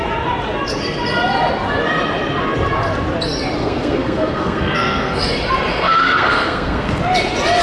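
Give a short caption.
Basketball game sounds in a gymnasium: a ball bouncing on the hardwood court, sneakers squeaking, and a steady murmur of spectator voices.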